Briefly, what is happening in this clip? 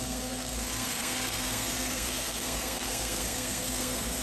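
Chicken breasts sizzling steadily in butter and oil on a hot flat-top griddle.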